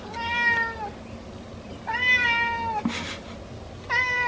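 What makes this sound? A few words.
cat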